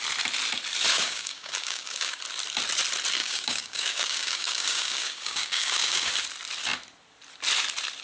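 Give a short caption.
Orange plastic courier mailer bag crinkling and crackling as it is handled and pulled open by hand.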